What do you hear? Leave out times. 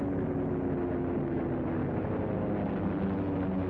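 Four radial piston engines of a B-17 Flying Fortress bomber running steadily as it rolls along the runway, with the engine tones sliding down in pitch again and again.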